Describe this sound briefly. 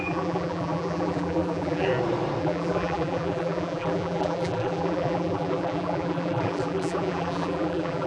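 Steady hum of idling vehicle engines, several pitches layered together and unchanging throughout, with a few faint clicks.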